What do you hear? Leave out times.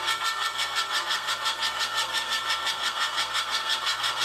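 Hamilton Beach Smooth Touch electric can opener running as it turns and cuts open a large 28-ounce can.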